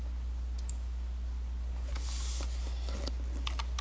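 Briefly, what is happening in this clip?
Computer keyboard typing: scattered keystrokes and short runs of keys, over a steady low hum.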